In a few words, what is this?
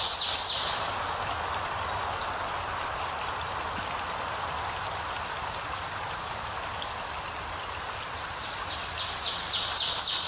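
songbird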